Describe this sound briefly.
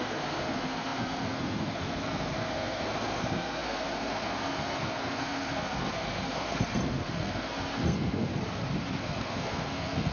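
Forklift engine running steadily, half buried under a loud hiss and gusty wind buffeting on the microphone.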